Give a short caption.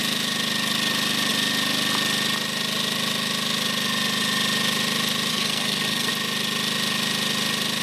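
Champion 73536i 2000W inverter generator's small single-cylinder four-stroke engine running steadily, with a steady high whine above the engine note.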